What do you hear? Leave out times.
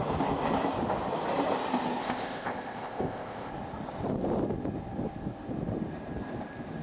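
Trenitalia electric trains running on curved station track.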